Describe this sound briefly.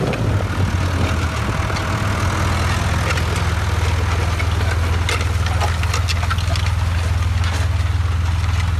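John Deere 2555 tractor's diesel engine running while pulling a disc harrow.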